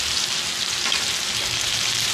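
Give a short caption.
Bacon-wrapped meatloaf sizzling in grease on a Blackstone flat-top griddle, a steady frying hiss. A few sharp clicks come from the metal spatula and tongs against the griddle top as the loaf is turned.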